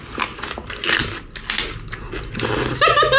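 Crisp, crunchy biting and chewing of raw red bell pepper flesh. A person's voice breaks in near the end.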